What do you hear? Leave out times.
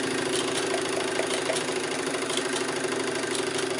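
Vintage Doll tinplate live-steam locomobile running steadily, a fast even mechanical rhythm over a steady hum, with scattered sharp ticks.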